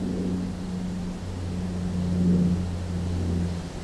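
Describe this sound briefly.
A low, steady humming drone that slowly steps down in pitch.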